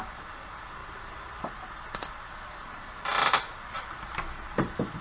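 A few scattered computer mouse clicks, with a short rustle about three seconds in, over a faint steady room hum.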